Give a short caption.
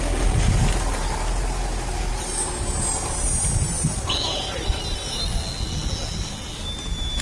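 Outdoor ambience.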